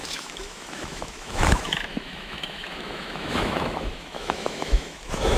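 River water sloshing and splashing around a wading angler in irregular surges, with scattered small knocks.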